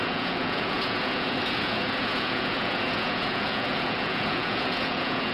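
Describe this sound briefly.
Tyre recycling machinery running in a factory: a loud, steady mechanical din.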